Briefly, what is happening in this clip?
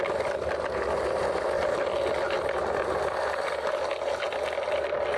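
Steady engine-like drone, continuous with a few brief dips, while a toy army truck is driven along by hand.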